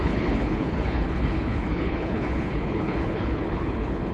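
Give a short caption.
A subway train pulling out of an underground station and running off down the tunnel: a steady rumble of wheels on rail that slowly fades.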